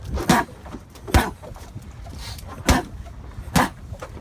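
Boxing gloves punching focus mitts: about five sharp smacks at uneven intervals of roughly a second.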